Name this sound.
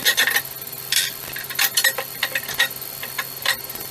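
hand tool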